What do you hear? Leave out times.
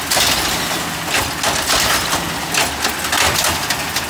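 Automated side-loader garbage truck running steadily at the curb, its diesel engine droning low, while its arm handles the wheeled trash carts with repeated clusters of loud clanks and bangs.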